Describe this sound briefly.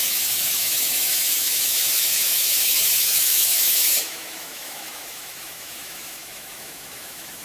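Steady running of a robotic palletizing line.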